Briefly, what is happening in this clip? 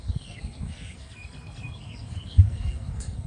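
Outdoor ambience: faint high chirps and short whistles, some falling in pitch, over a low rumble.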